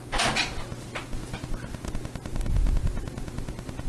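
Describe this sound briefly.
A few faint clicks and knocks.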